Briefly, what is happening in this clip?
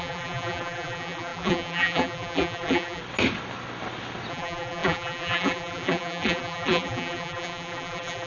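Boxing gloves striking focus mitts.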